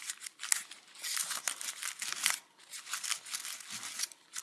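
A napkin scrubbing the contacts of a small foil-wrapped circuit board, with the aluminium foil crinkling under the hands, in quick irregular rubs with short pauses. The contacts are being wiped clean of leftover solder-paste residue with acetone.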